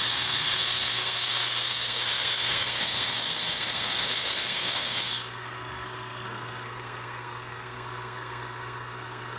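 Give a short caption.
Hiss of gas escaping from a loosened purge fitting on the high-side float chamber of a GE Monitor Top refrigerator: trapped non-condensable gas being bled off.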